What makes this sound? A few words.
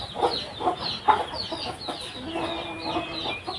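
liquid pouring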